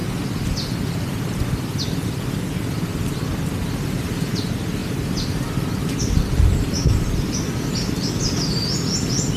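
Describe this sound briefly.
Beach ambience: a steady low rush of wind.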